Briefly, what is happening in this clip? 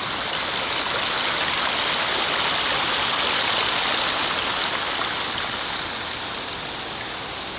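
Running water of a garden stream.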